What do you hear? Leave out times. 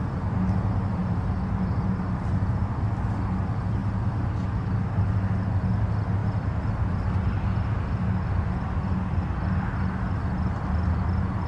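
Steady outdoor background noise dominated by a low, even hum, with a faint high pulsing tone throughout.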